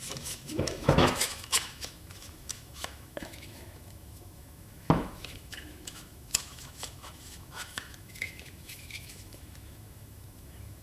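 Scattered clicks and knocks of a Steadicam Merlin 2 stabilizer being handled as the camera is slid back on its stage and the rig is lifted and swung. The loudest knocks come about a second and a half and five seconds in.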